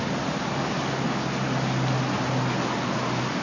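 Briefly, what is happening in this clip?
Fountain water falling and splashing in a steady rushing hiss.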